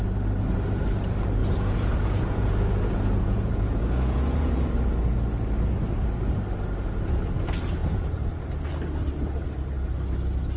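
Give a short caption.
Car driving on an off-road track: a steady engine drone under continuous road and tyre noise.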